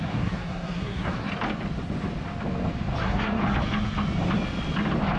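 Backhoe's diesel engine running steadily, with several short bursts of higher-pitched noise over the drone.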